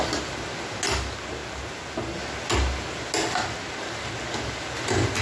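Metal spoon clinking against the side of a metal cooking pot while stirring cooked chicken: several sharp taps at uneven intervals.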